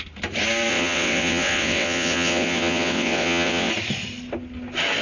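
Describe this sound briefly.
A power tool motor running in long stretches, its pitch wavering slightly with the load.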